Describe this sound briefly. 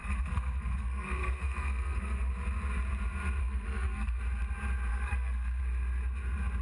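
Dirt-track hobby stock truck's engine running, heard from inside the cab over a heavy low rumble.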